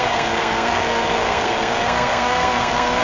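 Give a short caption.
OS FS-61 four-stroke glow model engine running on a test stand, swinging a 13x6 propeller. It runs steadily at low speed.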